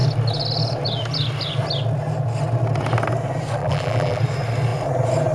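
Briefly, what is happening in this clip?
Electric motor and gears of a radio-controlled scale crawler truck whining as it creeps along.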